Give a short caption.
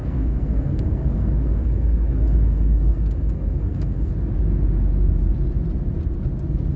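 Low, steady engine and road rumble heard inside a moving car's cabin.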